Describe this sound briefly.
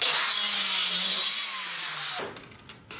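Electric saws cutting pine boards: a saw motor running steadily.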